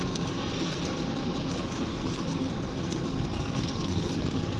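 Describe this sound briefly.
Steady engine and road noise heard inside a moving car, tyres running on a wet road, with faint scattered ticks.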